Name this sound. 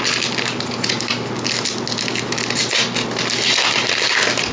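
card pack wrapper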